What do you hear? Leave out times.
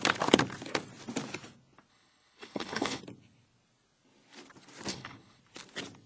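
Filing cabinet drawers sliding and being pushed shut, about a dozen separate movements with clicks and thunks.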